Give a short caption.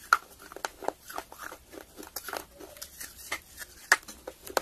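Close-up crunching and chewing of baked clay.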